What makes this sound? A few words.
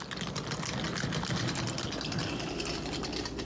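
toy train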